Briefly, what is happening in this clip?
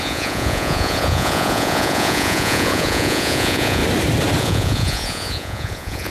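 Flock of gulls giving many short cries over small waves washing onto a sandy beach.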